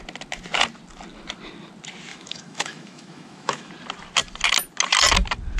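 Small metallic clicks and rattles from handling a scoped rifle and its fittings, sparse at first and then a quick cluster of louder clicks with some rustling about four and a half seconds in.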